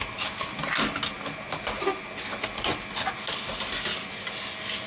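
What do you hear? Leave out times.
Stiff clear plastic clamshell packaging being cut with a small blade and pried apart.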